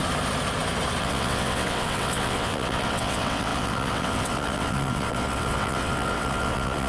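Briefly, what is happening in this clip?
Heavy truck engine running steadily.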